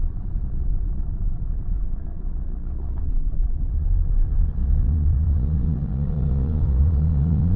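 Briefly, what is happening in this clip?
A car driving: steady low engine and road rumble.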